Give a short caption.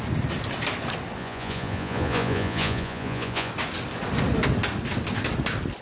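Steady rain falling, with many irregular sharp taps of drops striking hard surfaces close by over an even hiss.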